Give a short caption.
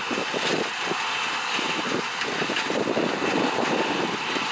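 New Holland CX8040 combine harvester running steadily as it cuts and threshes wheat, with irregular gusts of wind buffeting the microphone.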